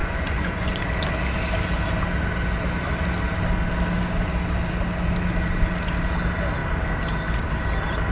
Köln, river Rhein, ambience at the river bank, freighter departs from the opposite landing stage
(Sony PCM D50, DPA4060)